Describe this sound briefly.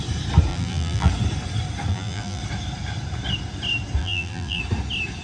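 BR Standard Class 5 steam train rumbling along the track with a few wheel clicks, fading steadily as it draws away. A bird sings over it.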